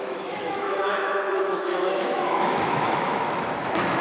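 Several high children's voices talking and calling, echoing in a large sports hall, with no clear words.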